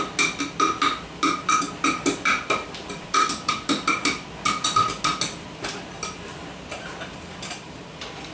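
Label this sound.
pots and pans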